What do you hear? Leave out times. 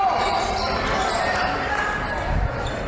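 A basketball bouncing on a hardwood court in a large echoing gym, with voices calling out throughout the play.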